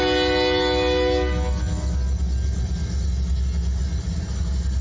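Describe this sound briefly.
Train horn sounding over the rumble of a train.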